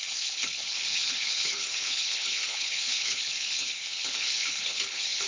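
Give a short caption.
Tomato wedges, green chillies, dried fish and onions sizzling in hot mustard oil in a steel kadai, a steady frying hiss, with a few short knocks as the pan is stirred.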